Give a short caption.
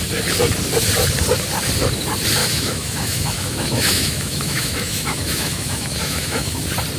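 A dog panting steadily.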